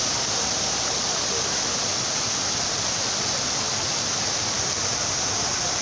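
Multi-jet fountain spraying water that falls into its basin: a steady, even rush of splashing water.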